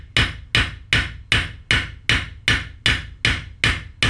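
Hammer tapping the cap of a scythe peening jig at a steady rhythm, about two and a half blows a second. Each blow is a short tap with a brief metallic ring. The blows are drawing out the edge of a high-carbon steel scythe blade.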